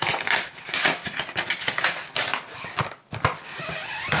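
Retail packaging of a GoPro Hero 12 Black being pulled and torn open by hand: a run of irregular scrapes, rips and rustles. Near the end comes a longer rip that stops suddenly.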